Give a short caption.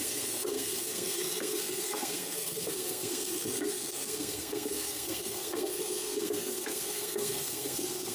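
Potato and carrot pieces sizzling with onions in a frying pan over a steady low hum, while a wooden spatula stirs them.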